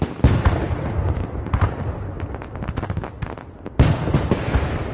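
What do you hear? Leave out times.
Fireworks display: a dense run of bangs and crackles.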